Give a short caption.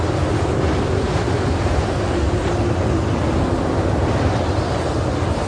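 Steady rushing noise, heaviest in the low end, with a faint wavering hum.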